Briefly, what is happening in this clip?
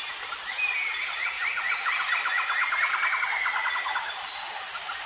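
Outdoor nature ambience: birds calling with short chirps and a few trills, over a steady, high, evenly pulsing insect chirr.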